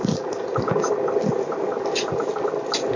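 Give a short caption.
A long-handled digging tool chopping and scraping into loose dry soil: a series of irregular crunching strikes.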